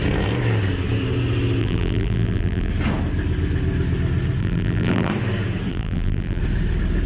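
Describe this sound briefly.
1970 Ford F250's 427 big-block V8 with headers, running.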